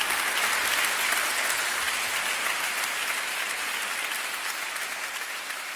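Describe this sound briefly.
Concert-hall audience applauding, loudest early on.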